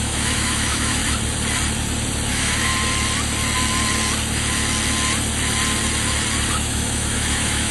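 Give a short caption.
Electric podiatry nail drill running with a small burr against a thickened fungal toenail.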